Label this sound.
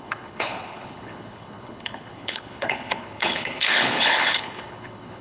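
hand tools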